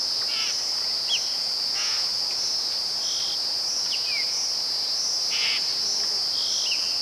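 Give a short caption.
A continuous high-pitched insect trill with a fast, even pulse, with short bird chirps scattered through it, several of them falling in pitch.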